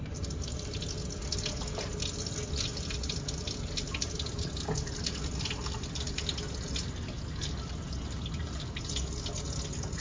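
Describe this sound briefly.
Tap water running steadily into a white utility sink while dentures and a plastic denture cup are rinsed under the stream.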